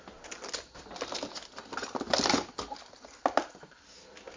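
Rummaging through kitchen items for an ingredient: rustling and crinkling with scattered clicks and knocks, busiest around the middle, with two sharp knocks a little past halfway.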